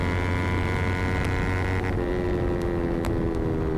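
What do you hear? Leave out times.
Yamaha MT-15's single-cylinder engine running through an Akrapovic full-system exhaust with the dB killer removed, heard while riding.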